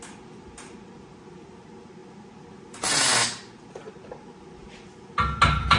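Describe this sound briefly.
Metal parts being handled: a few light clicks.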